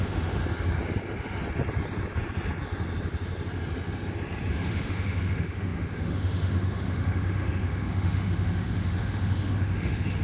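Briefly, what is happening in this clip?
Kubota DC-105X combine harvester running steadily while cutting and threshing rice: an even engine and machinery drone with a strong low tone that holds steady.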